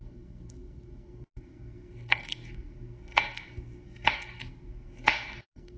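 Kitchen knife slicing through soft yellow fruit onto a plastic cutting board: four cuts about a second apart, over a low steady hum.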